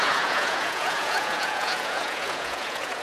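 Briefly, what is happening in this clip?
Studio audience applauding and laughing in response to a joke.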